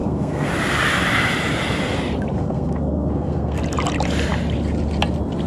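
Steady rushing noise of river water moving close to the microphone, mixed with wind, with a brighter hiss from about half a second in to about two seconds in. A few light clicks come near the end.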